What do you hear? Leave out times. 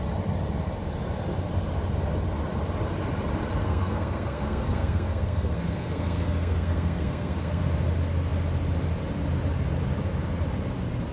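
Griffon 12000TD passenger hovercraft approaching and running up onto its landing pad, the steady rumble of its engines, ducted propellers and lift fans growing louder as it nears.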